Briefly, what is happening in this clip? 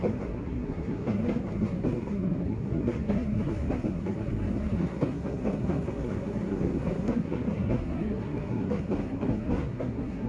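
Freight wagons rolling past on a downhill grade: a steady rumble of steel wheels on rail, with rapid clattering as the wheels pass over the rail joints.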